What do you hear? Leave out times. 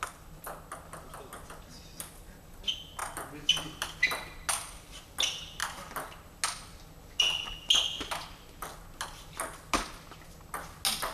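Table tennis ball hit back and forth in a rally: sharp clicks of the ball on the bats and the table, in quick runs with short pauses between points.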